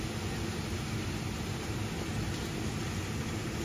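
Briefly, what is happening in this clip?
Fire engine's diesel engine running steadily, a low rumble with a constant hum.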